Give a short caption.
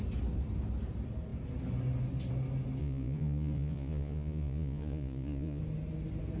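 Electric suburban train accelerating: the whine of its traction motors rises slowly and steadily in pitch over a heavy, steady rumble of running noise, with a few faint clicks.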